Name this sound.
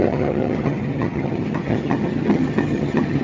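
freight train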